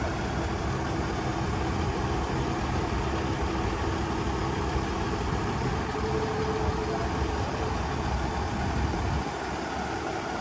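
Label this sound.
truck engine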